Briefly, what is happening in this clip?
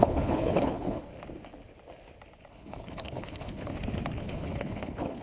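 Mountain bike riding down a dirt singletrack: a loud rumble and rattle of the tyres and bike over the rough trail.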